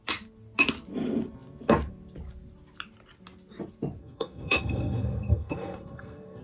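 Metal spoon clinking and scraping against a ceramic plate while eating curry rice: several sharp clinks, the loudest about half a second, a half, one and a half and four and a half seconds in, with softer scraping between.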